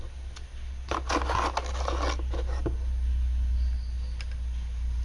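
Rustling and clicking of a cardboard box and wire leads being handled, with a flurry of scrapes and clicks about half a second in, over a steady low hum.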